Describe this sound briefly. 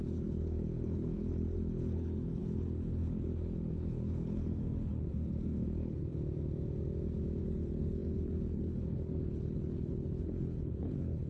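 Honda CRF450L dirt bike's single-cylinder four-stroke engine running under way on the trail, its note shifting up and down with the throttle.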